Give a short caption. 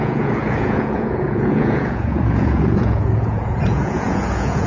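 Electric bus on the move: steady road and tyre rumble with a low, even hum from the drive.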